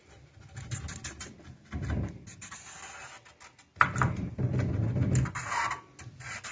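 Marker tip scraping across a steel plate in a series of uneven strokes with short pauses, as a line is drawn along the plate.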